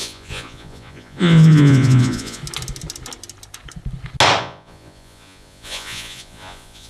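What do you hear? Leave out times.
Assorted kitchen handling sounds from a wooden board, a plate and a knife: scattered taps, clinks and rustles.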